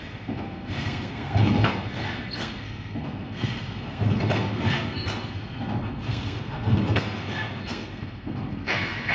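Automatic wire mesh panel welding machine running, with a repeating clunk about once a second over a steady mechanical din as it cycles.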